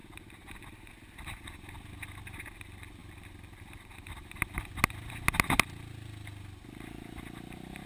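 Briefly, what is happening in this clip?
Dirt bike engine running while the bike is ridden over a rough trail.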